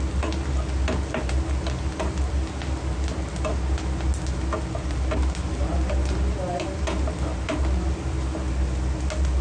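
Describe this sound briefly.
Food frying in a pan, a steady sizzle, while it is stirred: the stirring utensil clicks and scrapes against the pan at irregular moments.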